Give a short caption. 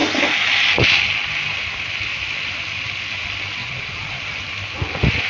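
Potato sticks frying in oil in a kadhai, a steady sizzle, with a wooden spatula stirring and knocking against the pan a few times. The potatoes are fully cooked.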